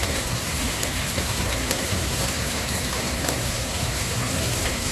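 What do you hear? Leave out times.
Steady rain falling, with a hiss of drops and faint scattered patters.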